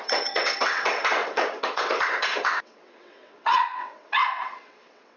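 A man imitating a dog with his mouth: a quick run of wet lapping strokes, like a dog drinking water, for about three seconds, then two short barks in quick succession.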